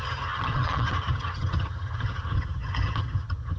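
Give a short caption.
Skis scraping and hissing over firm, bumpy snow, swelling with each turn, with short knocks over the bumps. Wind buffets the microphone throughout as a low rumble.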